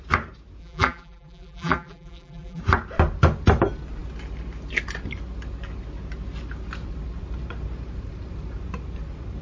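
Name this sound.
knife chopping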